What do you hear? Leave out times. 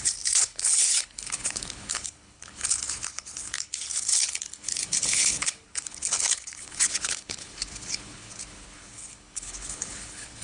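A Topps sticker packet being torn open and crinkled by hand.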